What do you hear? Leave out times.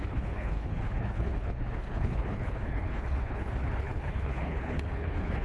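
Steady low rumble of city street traffic, with cars passing, heavy in the bass and unbroken throughout.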